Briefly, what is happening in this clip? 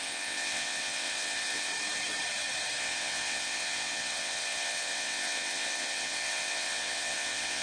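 CNC router spindle running at speed while its bit cuts out shapes in a clear plastic sheet.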